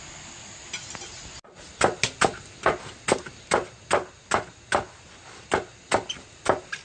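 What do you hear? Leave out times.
Large knife chopping taro stalks on a wooden board.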